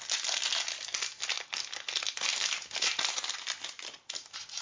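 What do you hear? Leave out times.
Foil wrapper of a 2017-18 Prizm basketball card pack crinkling and crackling in bursts as it is handled and torn open and the cards are pulled out.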